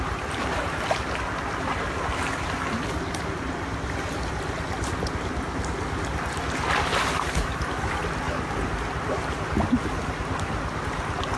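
Legs wading through knee-deep stream water, a steady sloshing, with a few sharper splashes past the middle.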